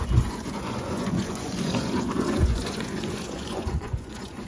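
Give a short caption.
Water from a low-pressure household hose gushing and splashing over the plastic engine cover and parts of a car's engine bay, with a few short low thumps along the way.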